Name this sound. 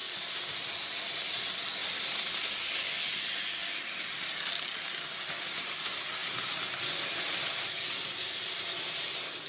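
steam locomotive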